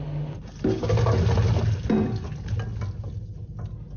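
Cooked palm nuts and their hot cooking water poured from a stainless steel pot into a metal mesh colander in a sink: a rushing splash with the nuts rattling, a knock of metal on metal about two seconds in, then a few small clicks as the flow dies away.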